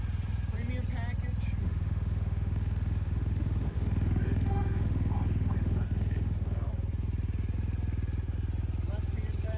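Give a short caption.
BMW R 1200 GS Adventure's boxer twin engine idling steadily.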